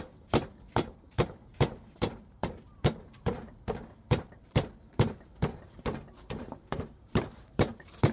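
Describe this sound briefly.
Stone pestle pounding sliced lemongrass and chilli in a heavy stone mortar, grinding a spice paste.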